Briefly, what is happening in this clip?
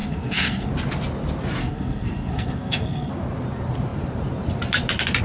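Spray paint can hissing in short bursts.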